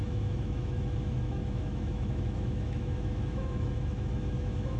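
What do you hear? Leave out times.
2004 Bell 407 helicopter in flight: a steady low rotor drone with a constant whine above it, unchanging throughout.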